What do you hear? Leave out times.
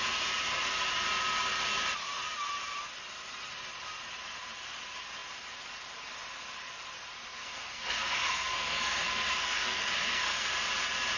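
Sawmill band saw running steadily as a large ulin (Borneo ironwood) log is fed through it, a loud mechanical drone with a steady high tone.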